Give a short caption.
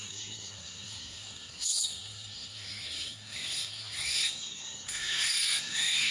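Assorted birds chirping and calling.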